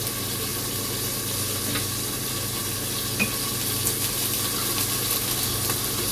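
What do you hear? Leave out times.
Chicken pieces with garlic frying in a covered pan: a steady sizzle with a few small pops.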